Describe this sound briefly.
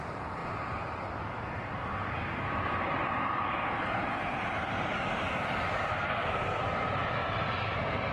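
Twin-engine jet airliner on final approach passing low overhead: steady loud jet engine noise.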